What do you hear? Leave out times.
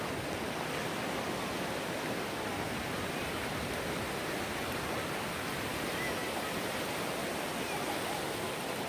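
Ocean surf breaking and washing through the shallows.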